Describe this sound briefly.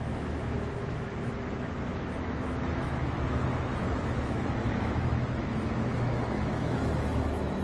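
Steady road traffic noise: the running hum of car engines and tyres.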